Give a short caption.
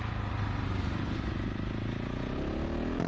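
KTM 690 SMC R's single-cylinder engine through a full LeoVince exhaust, under way and pulling up through the gears, its pitch rising again and again and dropping back between shifts.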